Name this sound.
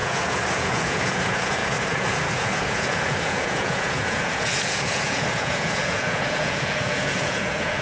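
steam locomotive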